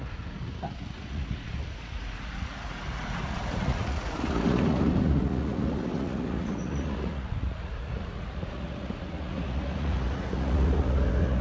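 Street traffic: motor vehicles passing close by, swelling twice, near the middle and again toward the end.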